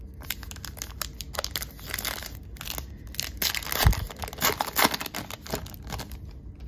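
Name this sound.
card pack wrapper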